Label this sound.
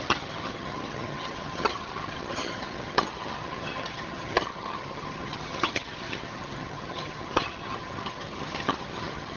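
tennis ball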